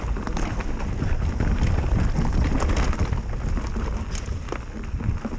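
Specialized Stumpjumper mountain bike ridden fast down a dirt and root downhill trail: tyres rolling and crunching over rough ground under a heavy rumble of wind on the microphone, with constant small clicks and knocks from the bike rattling over the bumps.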